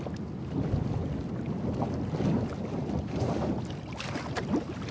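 Sea water sloshing and splashing against a boat's hull, with wind, in irregular washes.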